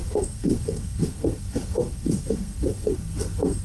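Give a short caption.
Rapid, steady chest compressions on a plush dog CPR mannequin.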